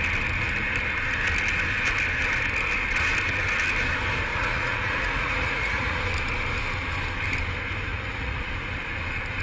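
Steady rush of wind and road noise from a car travelling at speed, heard from the car's roof.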